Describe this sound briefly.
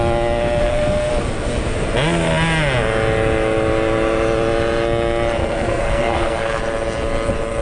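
Yamaha RX-King's two-stroke single-cylinder engine under way on the road, its note climbing steadily in pitch, dropping back a few times and climbing again. Wind rumbles over the microphone throughout.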